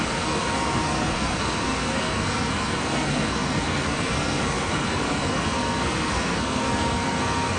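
DMG Mori Seiki HSC 20 Linear high-speed machining center running with coolant spraying inside its enclosure: a steady, even hiss with a thin steady whine above it.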